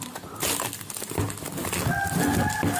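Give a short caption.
A sealed cardboard phone box being handled and turned over, with rustling and light knocks.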